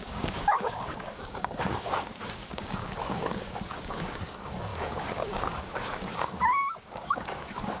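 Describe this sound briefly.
Hog-hunting dogs yipping and whining as they run, with brush scraping and rustling past close by.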